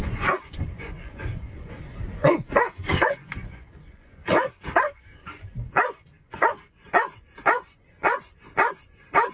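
Police K9, a shepherd-type dog, barking in the caged back of a patrol car: a few barks about two and a half seconds in, then a steady run of evenly spaced barks, nearly two a second.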